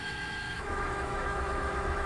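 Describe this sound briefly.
Drill press motor running and spinning a sanding drum in its chuck, a steady mechanical hum with a whine, in several stretches that start and stop abruptly. Before that come a few light clicks and knocks as the drum is fitted into the chuck.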